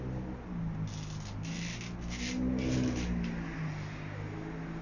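A motor vehicle's engine running, its pitch shifting up and down, with a few short hissing bursts in the middle.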